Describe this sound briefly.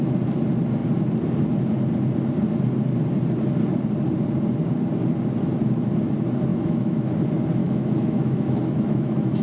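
Steady in-flight cabin noise of a jet airliner heard from a window seat: the even, low rushing of the engines and the airflow over the fuselage, unchanging throughout.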